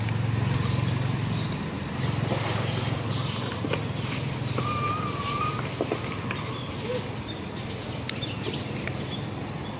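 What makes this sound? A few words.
outdoor ambience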